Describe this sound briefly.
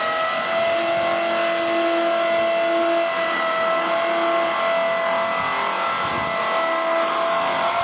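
Donaris swing blade sawmill's circular blade sawing lengthwise through a pine log, a steady whine under load over a noisy hiss.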